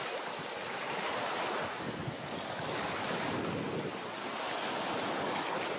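Small Black Sea waves washing in the shallows, swelling and easing about every two seconds, with wind buffeting the microphone.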